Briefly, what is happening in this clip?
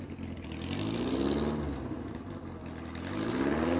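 Lancia Stratos HF Zero's mid-mounted Lancia Fulvia 1.6-litre V4 engine running as the car drives slowly.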